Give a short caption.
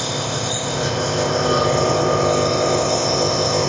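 Homemade turbo stove running: a turbocharger on a wood-fired barrel stove spins with a high whine that slowly climbs in pitch, over a steady loud droning hum.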